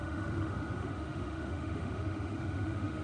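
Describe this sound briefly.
Chinese diesel air heater (a Webasto-style clone) running hard.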